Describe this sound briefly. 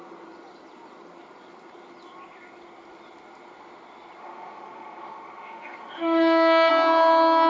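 EMU local train approaching with a low steady hum under faint chirping.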